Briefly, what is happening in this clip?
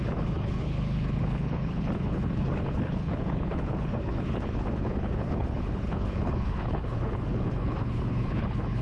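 Yamaha V Star 1300 Deluxe's V-twin engine running at a steady speed on the move, with wind rushing over the microphone.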